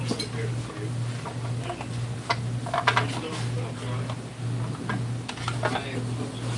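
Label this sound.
plastic parts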